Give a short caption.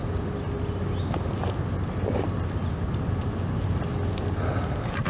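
Insects droning in a steady high-pitched buzz.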